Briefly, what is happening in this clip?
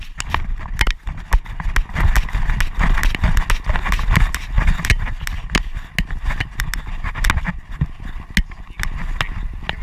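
Camera strapped to a running Doberman pinscher: fast, irregular knocks and thuds of paws striking ground and the mount jolting, over a steady low rumble.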